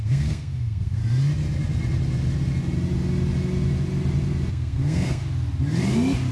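Fox-body Ford Mustang's modified V8 running with a lumpy idle, revved and held for a few seconds, then blipped twice near the end.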